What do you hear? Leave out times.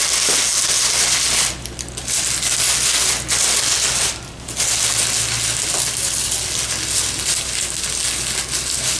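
Tissue paper crinkling and rustling as it is handled and stuffed into a gift basket, in long stretches broken by a few brief pauses.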